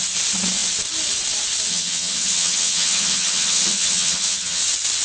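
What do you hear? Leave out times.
Taro leaves frying in oil in a karahi over a wood fire, with a steady, high sizzling hiss.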